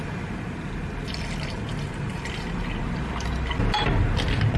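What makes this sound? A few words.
kitchen appliances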